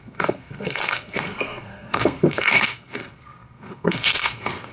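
Pink cloud-cream slime, worked through with instant snow, being squished and pressed by hand: three bouts of crackly squishing, the loudest in the middle.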